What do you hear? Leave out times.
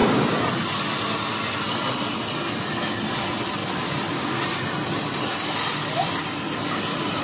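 Kärcher industrial wet-and-dry vacuum cleaner running steadily, its hose nozzle sucking up cooling oil and metal swarf together. A steady rushing noise.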